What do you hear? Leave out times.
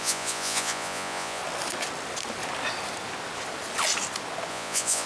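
Blue masking tape being pulled off its roll and torn into strips: several short rasps.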